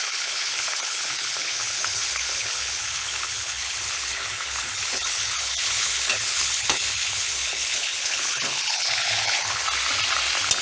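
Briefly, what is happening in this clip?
Browned onions and raw chicken pieces frying in hot oil in a karahi.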